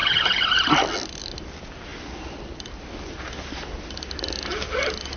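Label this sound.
fishing reel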